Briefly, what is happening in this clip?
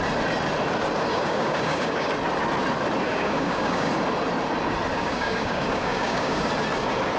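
Freight cars rolling past close by: the steady, loud rumble and clatter of steel wheels running on the rails as car after car goes by.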